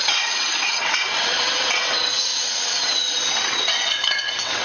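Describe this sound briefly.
A metal lathe turning a ceiling-fan cover, the cutting tool scraping the spinning metal with a steady hiss.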